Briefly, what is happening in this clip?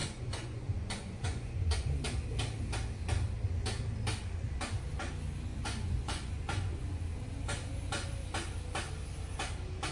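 A machine running steadily.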